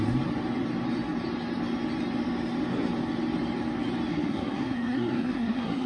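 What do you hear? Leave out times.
Foxweld TIG 183 DC Pulse welding inverter switched on and idling, its cooling fan running with a steady hum and a low tone.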